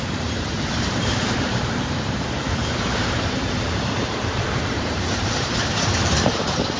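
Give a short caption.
Double-stack intermodal well cars loaded with shipping containers rolling past close by: steady steel-wheel-on-rail noise with a running rattle of the cars.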